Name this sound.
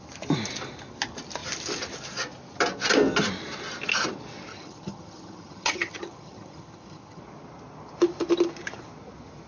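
brake caliper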